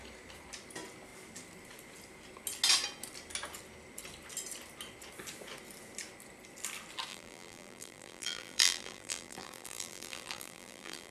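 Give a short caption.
Metal forks clinking and scraping on ceramic dinner plates while people eat noodles, in quick irregular clinks.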